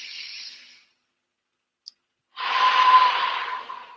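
A man takes a deep breath, prompted as part of a tapping exercise. A breath in fades out about a second in. After a short pause comes a longer, louder breath out, close to a headset microphone.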